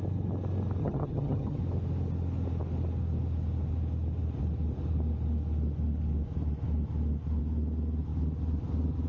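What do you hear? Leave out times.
Royal Enfield Meteor 350's single-cylinder engine running steadily at cruising speed, a constant low drone.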